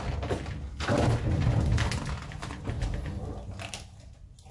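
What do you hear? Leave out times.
Large python constricting a live rabbit: irregular knocks, scraping and rustling of its coils against the enclosure and the paper bedding.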